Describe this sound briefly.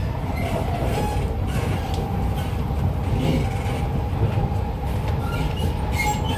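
Interior of an SMRT C751B (Kawasaki/Nippon Sharyo) metro car accelerating: a steady rumble with clicks from the wheels over the rail, and motor whines rising in pitch.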